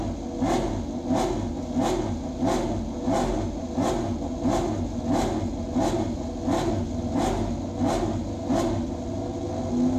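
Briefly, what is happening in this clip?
Suzuki MotoGP racing motorcycle's inline-four engine on a paddock stand.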